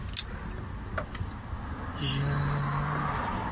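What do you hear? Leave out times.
Pliers working a hose clamp on the fuel pump's hose.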